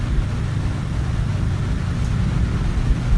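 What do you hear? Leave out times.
Steady low background rumble with no speech.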